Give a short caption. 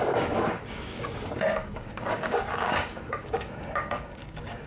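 Valve cover of a 2014 Suzuki GSX-R 750 being worked free and lifted off the cylinder head: clattering knocks and scraping of the cover against the head.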